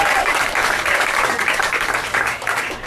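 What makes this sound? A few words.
applause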